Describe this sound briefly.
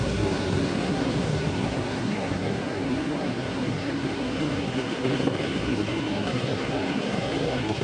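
EN57 electric multiple unit running at speed, heard from on board: a steady rumble of wheels on rail.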